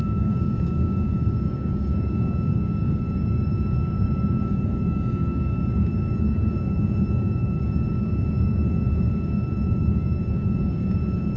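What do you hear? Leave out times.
Steady in-flight cabin noise of an RAF Voyager jet tanker: a loud, even low rumble from the engines and airflow, with a thin steady whine above it.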